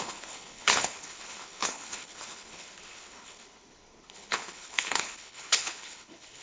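Bubble wrap and a plastic mailer bag crinkling and rustling as a parcel is torn open by hand, with a sharp crackle every second or so.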